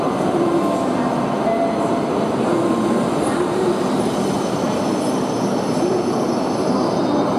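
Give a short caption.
Tohoku Shinkansen Hayabusa train rolling slowly along the platform as it comes in to stop: a steady rumble of wheels and running gear.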